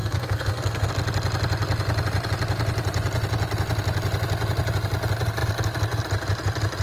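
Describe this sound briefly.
1998 Ducati ST2's 944 cc V-twin engine idling steadily.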